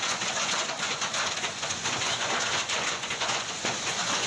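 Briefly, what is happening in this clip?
Heavy hail pelting a paved road: a dense, steady clatter of countless small impacts with no letup.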